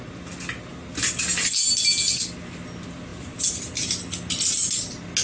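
A metal spoon scraping and clinking against the 304 stainless steel bowl of an electric blade coffee grinder while coarse grounds are scooped out, in two scraping bouts with a short metallic ring.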